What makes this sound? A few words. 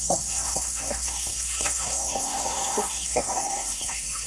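chicken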